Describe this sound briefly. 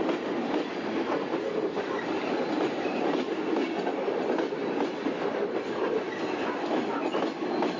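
Passenger railway coaches rolling past close by: a steady rumble of steel wheels on the rails with a continuous run of clicks from the wheels passing over rail joints.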